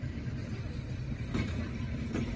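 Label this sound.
ambience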